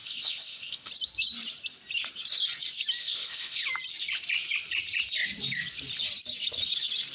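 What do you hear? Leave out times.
Ducklings peeping continuously, a rapid stream of short, high-pitched calls from several birds at once.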